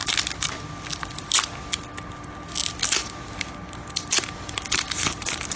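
Foil wrapper of a 1998 Bowman Chrome baseball card pack crinkling and tearing as it is opened, a run of sharp crackles. There are three louder snaps at about one and a half, three, and four seconds in.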